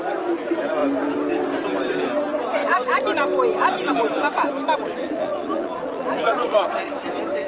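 Chatter of a small crowd: many people talking at once, their voices overlapping so that no single speaker stands out.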